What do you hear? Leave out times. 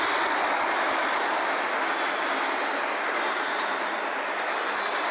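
Autorack freight cars rolling past on steel rails: a steady, loud rush of wheel-on-rail noise that swells and eases slightly as the cars go by.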